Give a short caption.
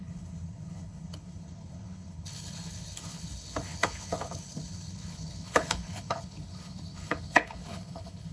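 A kitchen knife cuts slices off a wedge of pumpkin on a wooden cutting board, with irregular sharp knocks as the blade meets the board, about a dozen in all, over a steady low hum.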